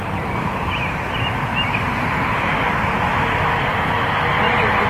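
Outdoor ambience: a steady rushing noise that slowly grows louder, with faint bird chirps about a second in and again near the end.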